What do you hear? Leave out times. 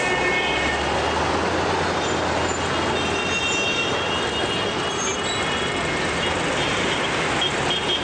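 Busy city street traffic noise as a two-car electric tram passes close by.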